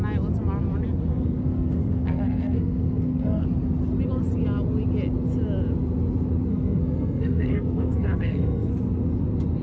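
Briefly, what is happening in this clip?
Jet airliner cabin noise in flight: a loud, steady roar of engines and rushing air with a low hum.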